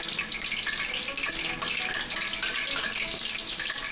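Battered frog legs frying in hot oil in a pan: a steady sizzle with many small pops, starting up louder right at the beginning.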